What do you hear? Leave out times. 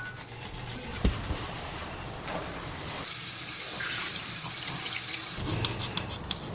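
Running water from a grooming tub's hand-held shower hose rinsing a small dog's wet coat.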